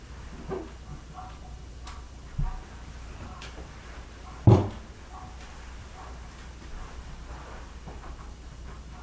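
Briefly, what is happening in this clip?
Sporadic knocks and bumps from children moving at their desks.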